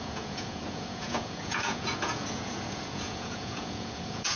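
Light clicks and taps of a memory module being handled and pushed into a RAM slot on a Compaq Deskpro 6400's motherboard, clustered a little under two seconds in, then one sharp loud click near the end as the module snaps into place.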